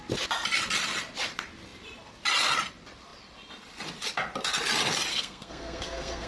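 Bricklaying: a mallet tapping bricks into wet mortar and mortar being scraped along the joints, in short knocks and scrapes.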